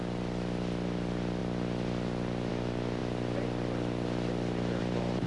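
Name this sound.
diesel engine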